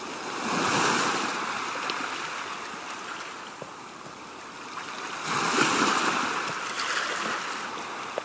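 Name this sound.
ocean waves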